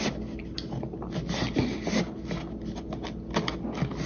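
Pringles chips and crumbs rattling and sliding inside the cardboard tube as the can is tipped up to the mouth, a run of small irregular clicks and rustles.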